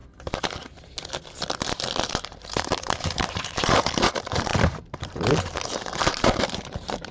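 Shiny wrapper of a 2017 Diamond Kings baseball card pack crinkling and tearing as it is ripped open by hand. The dense crackling starts about half a second in, eases briefly around the middle, and picks up again.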